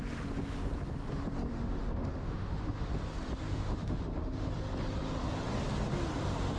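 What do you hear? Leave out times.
Steady wind noise on the microphone, with waves breaking on the shore.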